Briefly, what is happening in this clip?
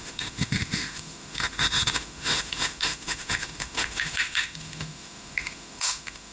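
Handling of small plastic makeup containers and lids: sharp clicks and taps scattered throughout.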